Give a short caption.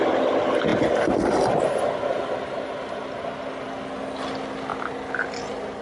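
Jeep Wranglers driving slowly off-road over soft sand, engines running at low speed.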